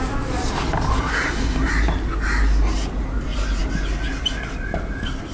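A whiteboard duster rubbing across the board, then a marker scraping and squeaking as it writes on the whiteboard, over a steady low hum.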